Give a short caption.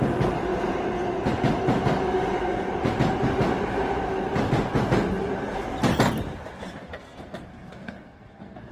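R143 New York City subway train pulling out of the station, its electric traction motors whining in tones that rise as it speeds up, while its wheels click over the rail joints.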